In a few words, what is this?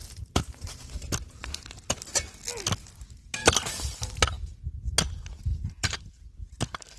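wood chopping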